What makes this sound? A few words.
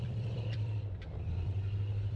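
jeep engine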